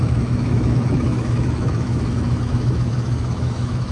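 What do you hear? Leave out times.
Steady mechanical hum with a rushing noise and a faint high whine, from airport apron machinery around a parked Boeing 737-800.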